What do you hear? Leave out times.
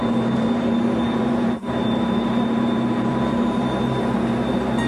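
Cable-car (gondola lift) station machinery running.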